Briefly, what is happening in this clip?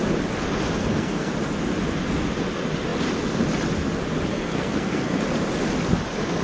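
Whitewater rapids rushing steadily around a kayak.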